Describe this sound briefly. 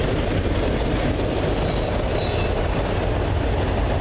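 A long string of autorack freight cars rolling past on a curve: a steady rumble of steel wheels on rail, with wheel flange squeal ringing in high, thin, steady tones that come and go.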